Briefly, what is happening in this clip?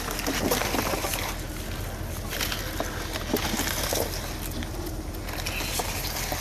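Yardlong bean pods being snapped off trellised vines by hand, with leaves rustling and a few sharp clicks, over a steady low hum.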